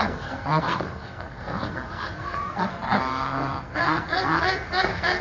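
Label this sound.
goose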